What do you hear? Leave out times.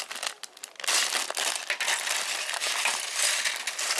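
Clear plastic bags of toy building bricks crinkling as they are handled and emptied, in several long bouts with short pauses between.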